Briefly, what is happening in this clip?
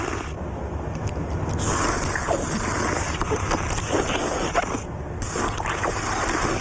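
A man slurping ramen noodles in long wet sucks.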